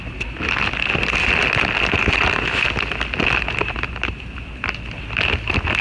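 Chips being eaten close to the microphone: irregular crackling crunches, over a steady high-pitched whine.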